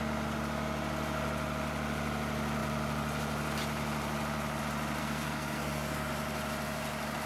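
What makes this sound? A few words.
tractor engine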